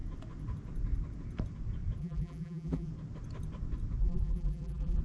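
Dog panting over a low rumble, with two sharp clicks a little over a second apart.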